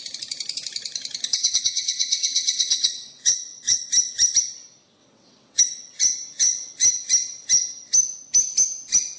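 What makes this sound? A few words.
lovebird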